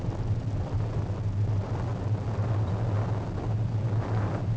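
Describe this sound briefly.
Steady rumble of wind and road noise picked up by a camera mounted on a moving bicycle.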